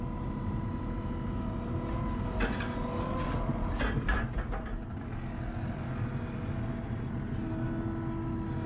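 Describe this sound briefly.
ASV RT-40 compact track loader's diesel engine running under load, heard from inside the cab, its pitch shifting a few times as the machine drives and works its loader arms.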